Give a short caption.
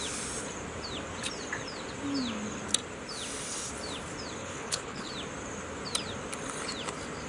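Birds giving short falling chirps over and over, over a faint steady insect buzz. A few sharp cracks and clicks cut through.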